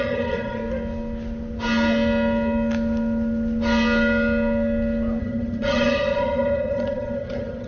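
A single church bell struck four times at a slow, even pace, about every two seconds. Each strike rings out with bright overtones that fade, over a deep hum that carries on between strikes.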